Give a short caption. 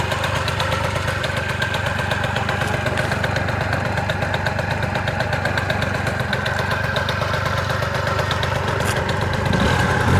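Honda Dio 50cc two-stroke scooter engine running on a Stihl MS 180 chainsaw carburetor that still needs tuning.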